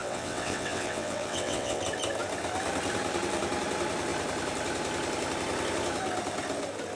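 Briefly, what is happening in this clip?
Electric domestic sewing machine stitching a seam through jacket fabric. A few clicks and knocks come as the fabric is set under the needle.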